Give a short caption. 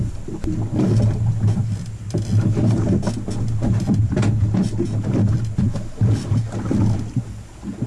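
Open-air sound on a small boat at sea: wind buffeting the camera microphone and water against the hull, with a low hum that swells and fades in gusts, and scattered light knocks and handling noises.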